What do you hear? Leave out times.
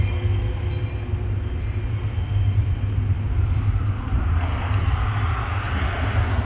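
A road vehicle passing.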